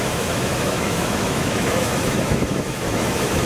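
Steam traction engine venting steam: a loud, steady hiss that dips briefly about two and a half seconds in, with wind buffeting the microphone.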